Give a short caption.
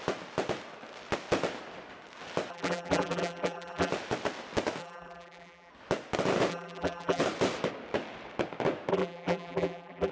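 Aerial fireworks display: rapid volleys of bangs and crackles that come in waves, with a few brief lulls between salvos.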